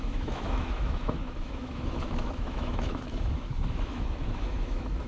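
Wind buffeting the microphone of a camera riding on a mountain bike moving down a dirt singletrack, a steady low rumble, with the tyres rolling over the dirt and a few faint ticks.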